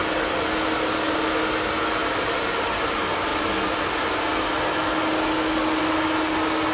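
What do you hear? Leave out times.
Prife iTeraCare handheld terahertz health blower running steadily: an even, hair-dryer-like rush of air with a steady low hum, not changing in level.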